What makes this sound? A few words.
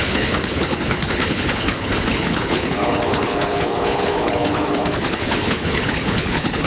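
passenger train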